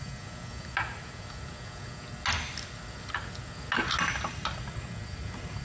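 Short sharp metal clicks and clinks, about six of them and louder around two and a half and four seconds in, from working the piston pin out of a piston on a Pratt & Whitney R-985 radial engine.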